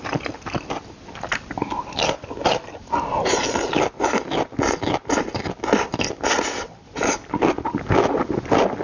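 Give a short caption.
Close-miked eating of jjapagetti black-bean noodles and pickled radish: steady wet chewing with mouth clicks and crunching.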